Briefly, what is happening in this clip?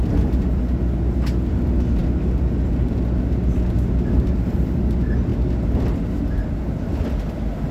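VolksBus 17.230 OD city bus's diesel engine idling steadily, heard from behind the bus.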